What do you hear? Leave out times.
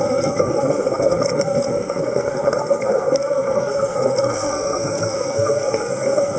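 Underwater ambience of a scuba dive.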